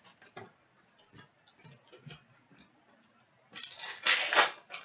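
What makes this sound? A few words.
card pack wrapper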